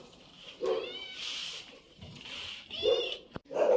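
Kittens meowing: two short, high-pitched meows, about a second in and again near the end, followed by a single sharp click.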